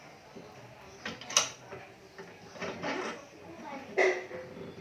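Badminton racket being strung by hand on a stringing machine: BG66 string handled and drawn through the strings, with a few sharp clicks.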